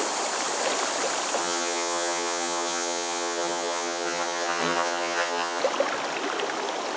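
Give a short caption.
Shallow, rocky trout river flowing around the microphone: a steady rushing, babbling water sound.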